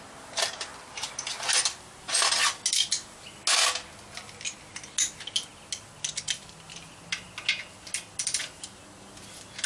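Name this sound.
ratchet wrench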